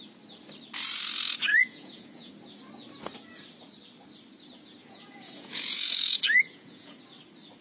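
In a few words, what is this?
common iora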